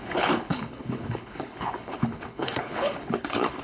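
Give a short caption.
Hard plastic clicks, knocks and light rattles as the parts of a Hoover Rewind upright vacuum are handled and its crevice tool is pulled from its holder.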